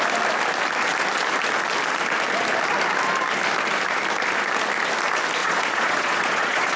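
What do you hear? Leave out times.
Audience applauding steadily, a dense patter of many hands clapping without a break.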